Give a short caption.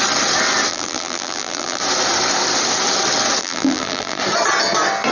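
Cooked mutton tipped into a hot metal pan of fried onions and tomatoes and stirred with a metal spatula: steady sizzling, with the spatula scraping and clicking against the pan.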